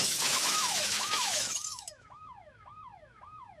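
A car's side window smashed, glass shattering loudly for over a second, then a car alarm going off in a repeating wail, a quick rise and falling sweep about twice a second.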